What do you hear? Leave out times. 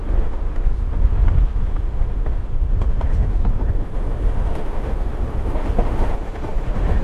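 Pickup truck driving on a rough dirt road.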